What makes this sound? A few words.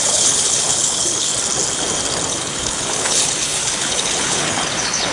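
water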